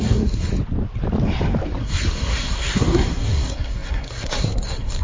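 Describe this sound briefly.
Steady wind buffeting the microphone on a small open boat on choppy sea, with the water washing around the hull.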